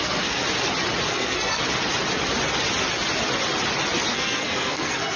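Heavy hailstorm downpour of hail and rain falling on the street and parked cars: a steady, dense hiss that fades out near the end.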